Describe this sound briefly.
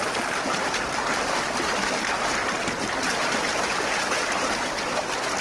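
Rushing river water through rapids, with splashing from wildebeest wading and plunging across the current.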